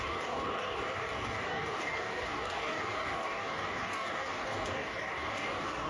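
O-gauge model freight cars rolling on three-rail track: a steady rumble with a faint whine and scattered light clicks from the wheels.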